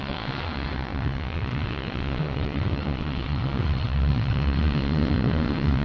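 Aircraft engine noise: a steady rumble that grows gradually louder.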